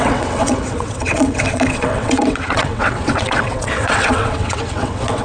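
Irregular small clicks, taps and rustles of a wiring harness and plastic parts being handled around a car battery as the wire is routed into place.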